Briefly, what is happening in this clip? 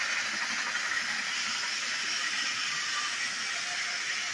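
Motorized toy train running around a plastic track: a steady high whirr of its small motor and gears with the rattle of its wheels and cars, swelling and fading a few times.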